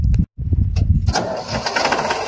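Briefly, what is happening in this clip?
Diesel tractor engines, a Preet 6049 and a Samman.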